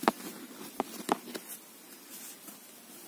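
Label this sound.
knitting needles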